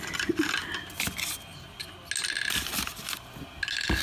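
Plastic dolls, small doll chairs and paper tags being rummaged through in a plastic storage bin: scattered light clatters, clicks and rustles, busiest about two seconds in and again near the end, with a dull knock near the end.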